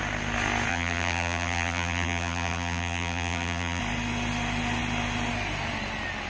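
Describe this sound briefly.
Electric 700-size RC helicopter (Compass 7HV) with its main rotor and motor running steadily as it flies and hovers down to land.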